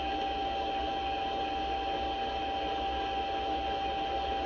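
Mini lathe running steadily, its spring-loaded form tool cutting a radius on the end of a 1018 steel rod, with one steady whine held throughout.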